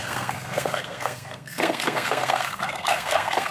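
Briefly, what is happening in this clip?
Wet sand and muddy water squelching and splashing under a hand in a plastic toy dump truck's bed.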